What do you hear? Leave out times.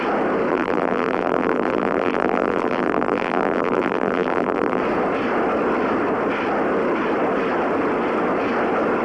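Multiple rocket launcher firing a ripple salvo.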